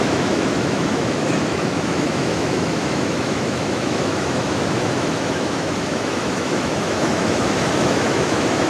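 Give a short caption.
Sea surf breaking and foam washing over the shore: a steady rush of water that swells and eases slowly as the waves come in.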